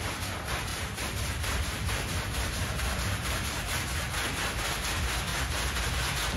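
A hand scrub brush scrubbing the wet, shampoo-foamed pile of a small Bokhara rug in quick, steady strokes.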